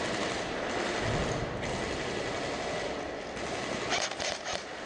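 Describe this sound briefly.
Airsoft guns firing, echoing in a large empty warehouse: a continuous rattle.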